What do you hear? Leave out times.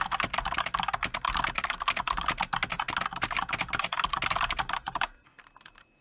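Fast typing on a Razer BlackWidow V3 keyboard with Razer Yellow silent linear switches.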